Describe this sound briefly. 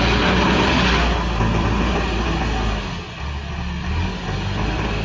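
JCB backhoe loader's diesel engine running steadily as the machine pushes soil with its front bucket.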